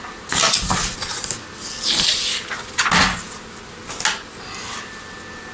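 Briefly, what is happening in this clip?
Handling noise: a run of short rustles and knocks as the camera is moved over the drawing and its paper cover sheet.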